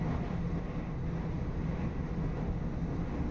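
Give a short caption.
Local train running steadily along the line, heard from inside at the front: a continuous rumble of wheels and running gear on the rails, with a low hum and a few faint ticks.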